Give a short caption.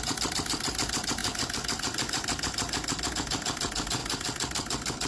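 Homemade tin-can Stirling engine running on the sun's heat, clattering in a fast, even rhythm as it turns a small DC motor as a generator through a string belt.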